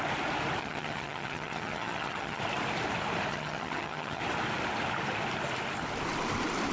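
Small rocky mountain brook running over stones: a steady, even babble of flowing water.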